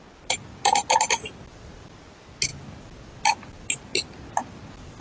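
Computer mouse clicking: a quick run of clicks about a second in, then single clicks every half second or so, over a near-silent room.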